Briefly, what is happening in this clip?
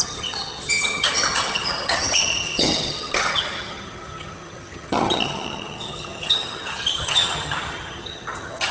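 Table tennis rally: the celluloid ball clicking off rubber paddles and the table at an irregular pace, mixed with short high squeaks of shoes on the court floor.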